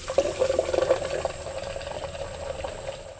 Sound effects > Objects / House appliances
It is a running water faucet.
running, water, faucet